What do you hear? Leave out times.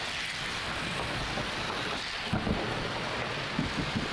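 Dry feed pouring out in a steady rain-like hiss.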